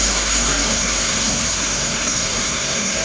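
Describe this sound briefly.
de Havilland Canada DHC-6 Twin Otter's two turboprop engines and propellers running as the plane taxis past and away.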